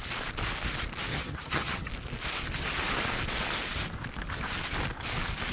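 Düden waterfall pouring down at close range, a loud, steady rush of falling water with a deep rumble, and spray and wind buffeting the microphone. The sound drops out briefly a few times.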